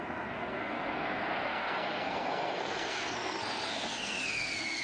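Large jet bomber making a low, fast pass: a loud rush of jet engines, with a high turbine whine that drops steeply in pitch about three seconds in as the aircraft goes by, then holds at the lower pitch.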